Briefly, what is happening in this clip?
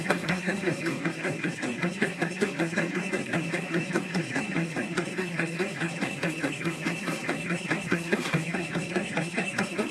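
Mini laser engraving machine running a job.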